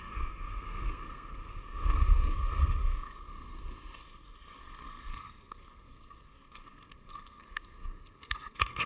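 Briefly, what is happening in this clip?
Skis hissing and scraping over packed snow during a downhill run.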